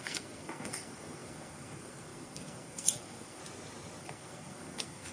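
A few light, sparse clicks and taps of small metal screwdriver bits and a precision driver being handled in a bit kit, the sharpest click about two and a half seconds in.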